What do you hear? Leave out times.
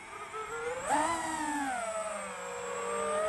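Electric motors of the Skyeliner HD FPV drone whining, the pitch rising and falling with the throttle as it rolls.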